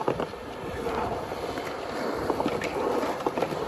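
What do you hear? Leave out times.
Skateboard wheels rolling on concrete with a steady rumble, broken again and again by sharp clacks of the board popping and landing during a line of tricks.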